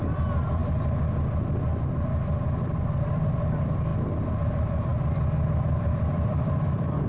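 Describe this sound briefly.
Ferry's engines running steadily: a low drone with a few steady higher hum tones over it.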